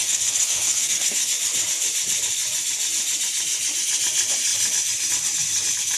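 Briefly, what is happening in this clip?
A steady, even high-pitched hiss with no rhythm or break.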